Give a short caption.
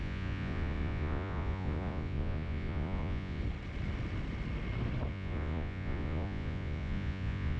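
Electric all-terrain skateboard rolling over gravel: a steady rumble of its air-filled tyres on the stones, with wind buffeting the microphone and a faint, steady high whine from the belt drive.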